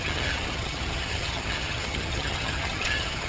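Mountain bike rolling along a dirt road, heard from a handlebar-mounted camera: a steady rumble of tyres and wind with low thumps now and then.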